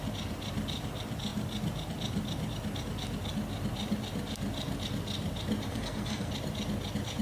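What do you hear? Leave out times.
Mother cat panting rapidly through her open mouth in an even, fast rhythm, as cats do while in labour.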